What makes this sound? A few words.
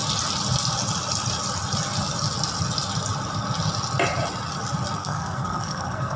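frying pan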